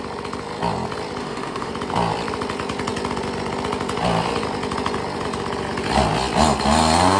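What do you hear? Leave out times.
Echo CS-2511T top-handle chainsaw's two-stroke engine idling and being revved.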